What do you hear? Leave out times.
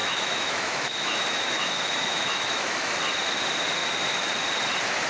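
Steady heavy rain, an unbroken hiss.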